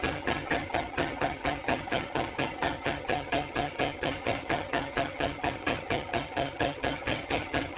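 Mechanical power hammer striking a glowing hot Damascus steel billet in a steady, even run of blows, about five a second, each with a ringing clang. The billet is being drawn out to lengthen it after forge welding.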